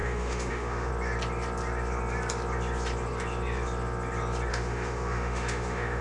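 A steady low hum runs throughout, with scattered faint ticks and clicks over it.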